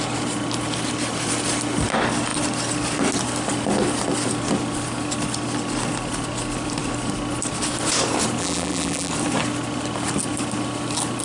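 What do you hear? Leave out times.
A plastic Barbie doll being handled and dressed in a small fabric dress: soft rustling and scattered light taps of the doll against a hard surface.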